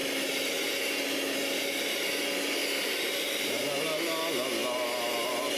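Electric mixer running steadily at an even speed, its beater whisking a thin cake batter of flour, sugar and milk.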